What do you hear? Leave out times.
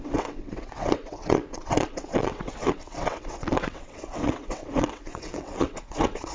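Compacted crushed ice being bitten and chewed.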